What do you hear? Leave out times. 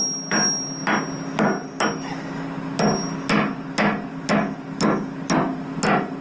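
A hand hammer repeatedly striking a steel pin on a lowboy trailer's neck, driving it into place.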